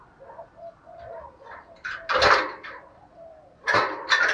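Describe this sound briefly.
Caged spotted dove giving a few soft, low coos.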